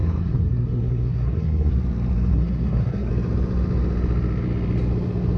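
City street traffic: a motor vehicle engine running steadily close by, a continuous low rumble and hum.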